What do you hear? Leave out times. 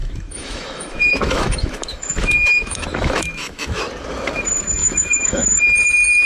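Off-road bicycle riding over a rough, rooty trail: irregular knocks and rattles from the tyres and frame.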